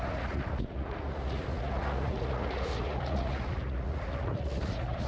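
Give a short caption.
Heavy wind buffeting an action camera's microphone at about 50–60 km/h on a ski descent, over the hiss and scrape of skis on snow.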